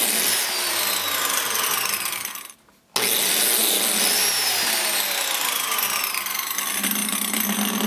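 DeWalt biscuit joiner cutting two biscuit slots in the edge of a plywood gusset. Its whine falls in pitch during each of two runs, split by an abrupt break about two and a half seconds in, and stops shortly before the end.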